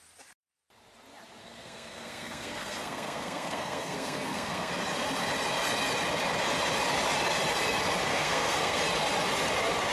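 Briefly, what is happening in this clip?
Indian Railways passenger train passing close by.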